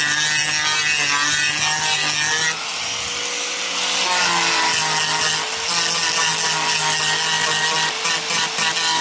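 Small electric angle grinder with a sanding disc, running steadily while it sands paint and filler off a car's lower body panel, the disc grinding against the surface. The motor note eases briefly about three seconds in, then takes up the load again.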